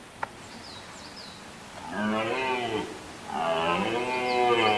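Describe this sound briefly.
Twelve-point red deer stag giving rutting calls: three long, deep calls in quick succession.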